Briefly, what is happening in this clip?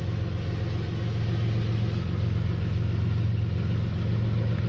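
Diesel locomotives at the head of a freight train, their engines running with a steady low hum that grows louder as the train approaches.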